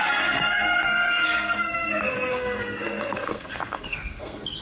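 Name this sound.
rooster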